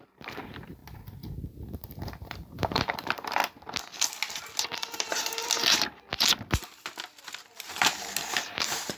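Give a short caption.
Thin clear plastic packaging bags crinkling and being torn open by hand, with several sharp crackles and snaps.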